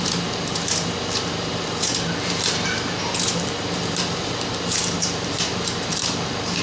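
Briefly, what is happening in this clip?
Clear plastic bottle crackling while decorative tape is pulled and pressed around it, heard as an irregular string of short crinkles and ticks. A steady low hum runs underneath.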